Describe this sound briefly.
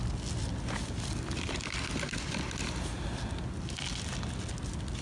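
Handling noise from gloved hands fiddling with a phone.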